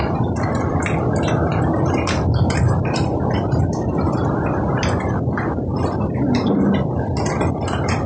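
Steady rain falling, with close water drops ticking irregularly. There is one brief low thump about seven seconds in.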